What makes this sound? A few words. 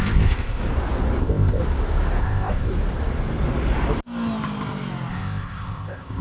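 motorcycle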